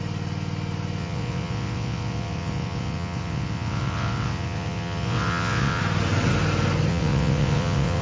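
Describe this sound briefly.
Cub Cadet zero-turn mower engines running steadily as the mowers drive down off a trailer.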